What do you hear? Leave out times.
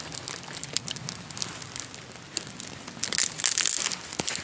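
Dry birch bark crinkling faintly and crackling as it is handled and starts to burn on a pile of split kindling.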